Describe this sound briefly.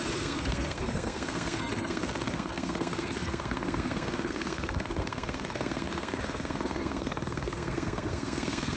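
Airbus AS350 B2 AStar helicopter with its Turbomeca Arriel turboshaft engine running up from idle to full rotor RPM, ready to fly: a steady high turbine whine over dense engine and rotor noise.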